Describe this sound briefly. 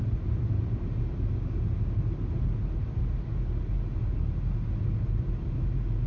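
A car driving, a steady low rumble of road and engine noise.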